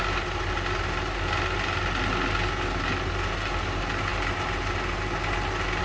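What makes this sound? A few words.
motor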